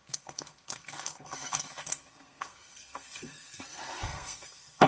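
Someone gulping soda from a glass bottle, with clicking mouth and swallowing sounds. Near the end the glass bottle is set down on a hard surface with one sharp, loud clunk.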